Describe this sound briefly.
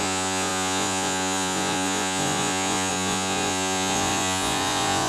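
Moki 2.10 single-cylinder glow-fuel two-stroke model aircraft engine running on a test stand during break-in. It is a loud, steady drone whose pitch shifts slightly now and then.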